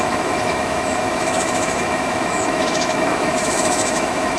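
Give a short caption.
Meadow ambience: recurring bursts of high-pitched insect chirring over a faint steady hum.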